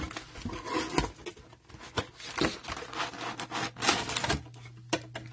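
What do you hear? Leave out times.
A cardboard box of football trading-card cello packs being opened by hand and the cellophane-wrapped packs lifted out.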